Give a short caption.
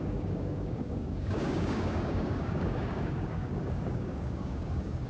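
Wind buffeting the phone's microphone in a deep, steady rumble over the wash of breaking surf. Four louder rushing surges come and go.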